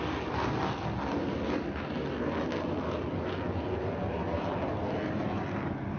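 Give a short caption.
Aircraft engine running on the apron: a loud, steady noise with faint tones that drift slowly up and down.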